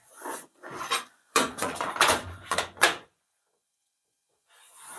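Sharpie marker rubbed back and forth along a metal straight edge on a van's painted steel panel, marking a cutting line: a run of short, quick rubbing strokes for about three seconds, a pause, then strokes again near the end.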